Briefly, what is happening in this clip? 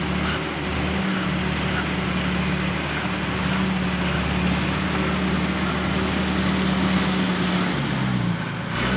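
An engine running steadily.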